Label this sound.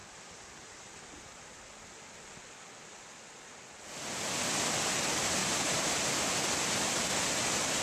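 waterfall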